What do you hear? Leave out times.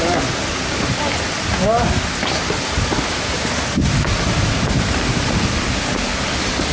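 Indistinct voices of people talking at a distance, in short stretches, over a steady background hush. Scattered sharp clicks and knocks.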